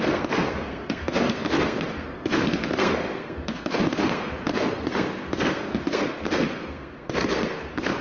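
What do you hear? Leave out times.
Fireworks display.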